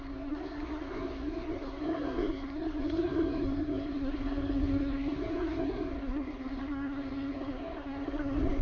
recording of the sound of oscillating fans at the photo museum next to the police check in office - hampi, india - feb. 2008
karnatika, india, 19 February 2007